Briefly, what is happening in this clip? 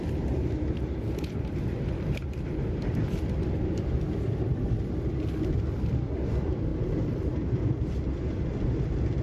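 Running noise of a locomotive-hauled passenger train heard from inside the coach: a steady, loud rumble of wheels on the track.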